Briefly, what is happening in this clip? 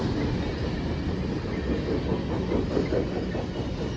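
Mixed freight cars of a CSX manifest train (covered hoppers, tank cars) rolling past at track side.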